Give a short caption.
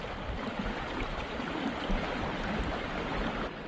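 Shallow, rocky mountain river running with a steady rush of water.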